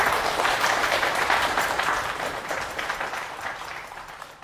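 Concert hall audience applauding, a dense patter of many hands clapping that dies away steadily over the second half.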